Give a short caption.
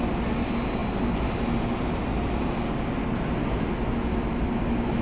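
Steady hum of Tokaido Shinkansen N700-series trains standing at the platform, with one low drone held throughout.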